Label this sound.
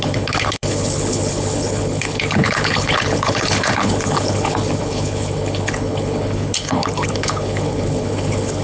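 water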